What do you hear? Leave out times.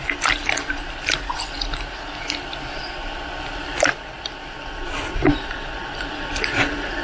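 Ocean surf water rushing and splashing at a camera held in a waterproof case at water level.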